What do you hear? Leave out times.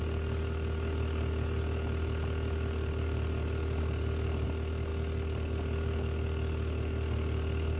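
459cc Harbor Freight engine driving a 12 ft jon boat, running steadily under way with a loud, even low drone.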